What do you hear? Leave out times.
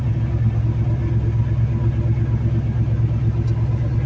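1978 Chevrolet C10 pickup's engine running steadily, heard from inside the cab.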